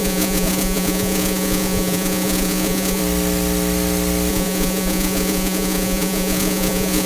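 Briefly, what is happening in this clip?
Steady electrical mains hum in the audio feed: a constant buzz of several evenly spaced tones that does not change, over a light hiss.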